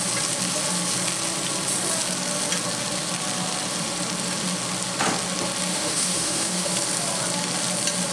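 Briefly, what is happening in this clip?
Lamb and onions sizzling steadily on a hot domed cast-iron jingisukan grill pan, with a few sharp clicks of metal tongs against the pan.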